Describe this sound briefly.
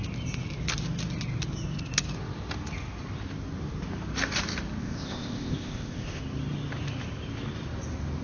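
Birds chirping now and then over a low steady background rumble.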